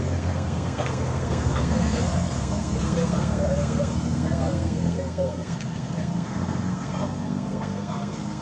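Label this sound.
vehicle engine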